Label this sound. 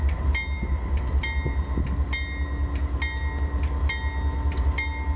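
crossing bell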